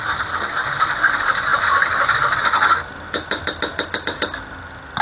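A metal spoon scraping and stirring thin batter through a stainless steel mesh sieve, a steady scraping for about three seconds. Then a quick run of about ten sharp taps as the spoon is knocked against the sieve.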